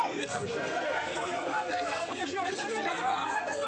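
A man speaking loudly and forcefully, with other voices chattering around him.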